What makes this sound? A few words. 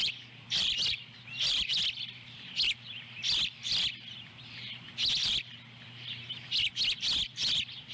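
osprey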